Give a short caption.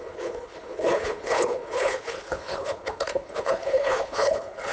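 Kitchen knife cutting through the lid of a large metal catering tin, worked around by hand to open it.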